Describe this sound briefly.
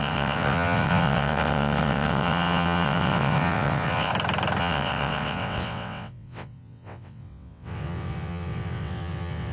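A motor running steadily with an engine-like hum.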